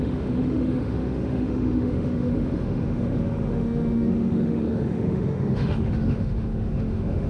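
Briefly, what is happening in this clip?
Cabin noise aboard a Sukhoi Superjet 100 airliner: the steady rush and rumble of its SaM146 turbofan engines and airflow.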